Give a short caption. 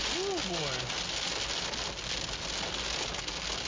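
Heavy rain pelting the car's windshield and roof, heard from inside the cabin as a dense, steady patter.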